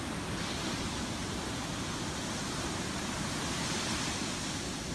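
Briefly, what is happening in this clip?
Heavy surf.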